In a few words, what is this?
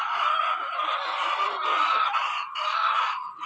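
chicken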